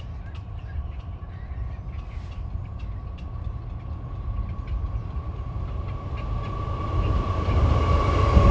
羅東林業文化園區, Luodong Township - Birdsong
Birdsong, Trains traveling through, Traffic Sound
Zoom H6 MS+ Rode NT4